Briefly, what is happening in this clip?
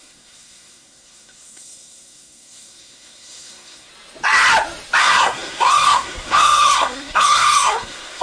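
Firework fountain hissing faintly as it sprays sparks.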